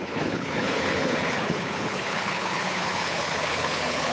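Chevrolet Silverado pickup truck, its bed piled with scrap metal, driving up and past with its engine running steadily.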